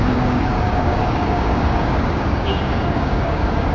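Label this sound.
street traffic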